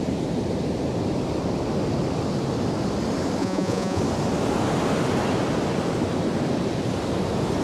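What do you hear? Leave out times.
Ocean surf breaking and washing up a sandy beach.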